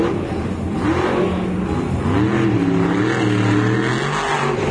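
Stone Crusher monster truck's supercharged V8 revving hard in repeated bursts of throttle, its pitch rising and falling. The revs are held high for about two seconds midway, then drop off.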